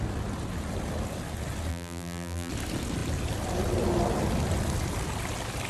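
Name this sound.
fountain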